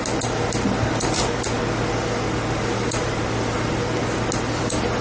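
Computer keyboard and mouse clicking: about ten short, sharp clicks at irregular intervals, most in the first second and a half and a few scattered later, over a faint steady hiss.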